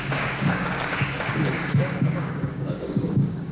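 A handheld microphone being handled as it is passed on, giving a few soft, low knocks over faint, even room noise.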